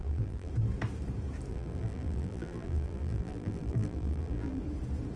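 Soft knocks and handling noise of hands working pastry on a kitchen countertop, with taps about half a second in, about three and a half seconds in, and a couple near the end, over a steady low hum.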